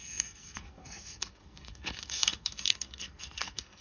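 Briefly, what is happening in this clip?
Hands handling paper and plastic packing materials up close.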